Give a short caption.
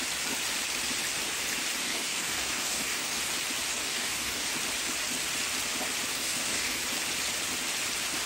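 Steady rain falling on the leaves of persimmon trees, even and unbroken.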